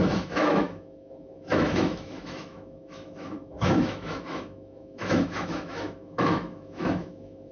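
Green beans being trimmed and handled at a kitchen sink: about nine short scraping knocks at irregular intervals.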